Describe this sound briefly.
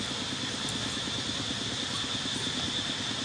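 An engine running steadily at idle with a fast even pulse, under a steady high-pitched drone.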